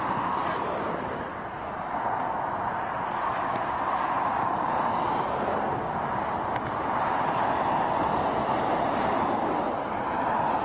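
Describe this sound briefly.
Lorries and cars passing on a dual carriageway.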